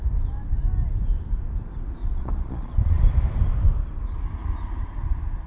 berlin, britzer damm: brücke - DOPAL: bridge across teltow canal
spoken words by hensch
Descriptions Of Places And Landscapes: april 29, 2010